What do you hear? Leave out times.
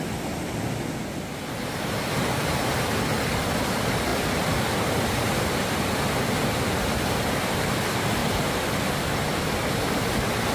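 River rapids rushing over rocks: a steady, loud rush of water that dips briefly a couple of times.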